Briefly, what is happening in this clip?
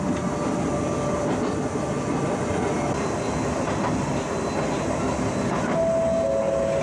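Ichibata Electric Railway train running along the track, heard from inside the passenger car: a steady rumble of wheels on rails with occasional knocks.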